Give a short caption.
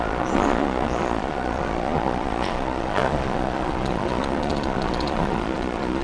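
Docklands Light Railway train running along the track, heard from inside the car as a steady rumble of wheels on rail.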